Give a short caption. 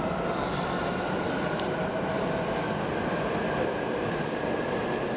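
E259 series Narita Express six-car electric train pulling out and accelerating past, its traction motor whine rising steadily in pitch over the rumble of wheels on rail.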